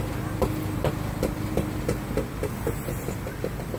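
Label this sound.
ball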